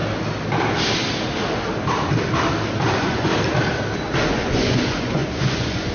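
A blade chopping through stingray on a board: several irregular thuds over a steady background noise.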